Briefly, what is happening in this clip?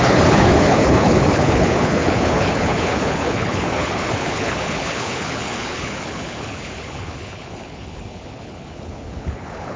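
Ocean surf washing up a beach.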